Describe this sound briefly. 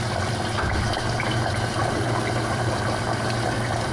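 Garnet yam fries bubbling gently in shallow oil in a stainless saucepan, a faint steady hiss with a few faint ticks. This is the low-temperature first blanch in oil, at about 220°F, so the frying is quiet rather than a loud sizzle.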